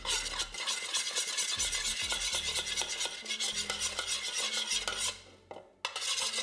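A spoon stirring a liquid salad dressing in a large mixing bowl: fast, continuous scraping strokes against the bowl. It breaks off for about half a second some four and a half seconds in, then starts again.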